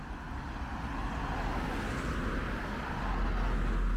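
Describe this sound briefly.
A car approaching along the adjacent street.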